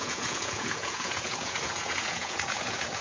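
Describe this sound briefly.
A few footsteps on a leaf-littered dirt trail.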